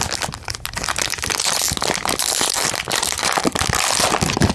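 Baseball trading cards and their pack wrapper being handled by hand: dense papery crinkling and clicking, loudest through the middle seconds.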